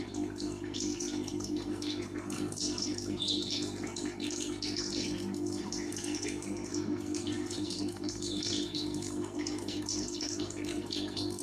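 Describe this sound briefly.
Aquarium filter or air pump running: water steadily trickling and bubbling over a constant low electric hum.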